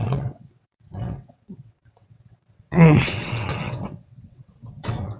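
A man blowing out hard and sighing against the burn of an extremely hot chili chip in his mouth, with a pained voiced 'mm' groan and long breathy exhale about two and a half seconds in, and short puffs of breath between.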